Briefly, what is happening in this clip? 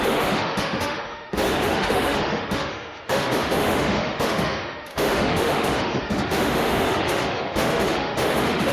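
Loud, continuous barrage of fireworks explosions, the bangs following so closely that they run together.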